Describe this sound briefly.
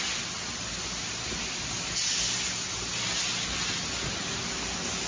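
Tunnel car wash machinery running: a steady hum of motors and pumps under spraying water, with short sharp hisses of air several times.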